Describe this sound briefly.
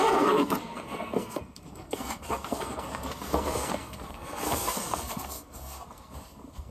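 A fabric Fjällräven Kånken backpack being rummaged through close to the microphone: rustling cloth, scraping and small knocks of things inside it.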